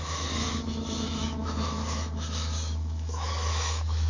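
A woman breathing heavily, about five long breaths in a row, over a low steady drone.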